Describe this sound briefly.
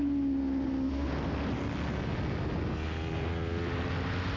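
Kawasaki Ninja 400's parallel-twin engine running as the motorcycle is ridden.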